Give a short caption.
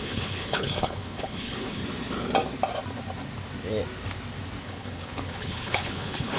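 Wood fire burning in an earthen stove: a steady hiss with scattered sharp crackles and pops.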